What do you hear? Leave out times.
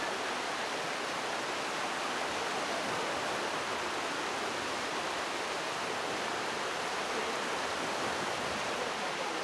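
Snowmelt stream running, a steady rush and babble of flowing water.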